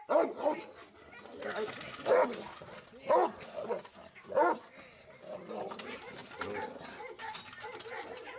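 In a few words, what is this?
dog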